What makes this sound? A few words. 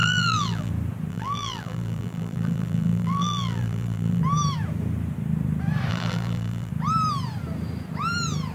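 kitten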